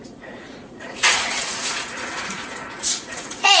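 A soft, even hiss of small candies being poured out of a bag begins suddenly about a second in and lasts about two seconds. Near the end a child's voice comes in loudly.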